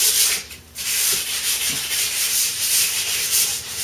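Edge of a fiberglass-laminated bow limb being hand-sanded with 150-grit sandpaper: long rasping strokes, with a short break just under a second in.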